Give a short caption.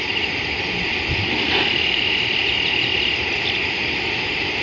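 Dusk chorus of frogs and insects: a constant dense chirring.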